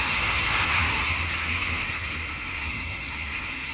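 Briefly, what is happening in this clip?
Sport motorcycle engine running while riding a twisty road, its pitch sliding up and down with throttle through the bends.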